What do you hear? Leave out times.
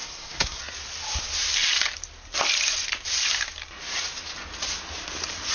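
A broom sweeping a tiled path in long, rough, scratchy strokes, over a low steady hum.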